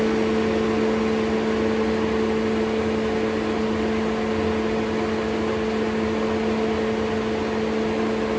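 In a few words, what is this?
exhaust fan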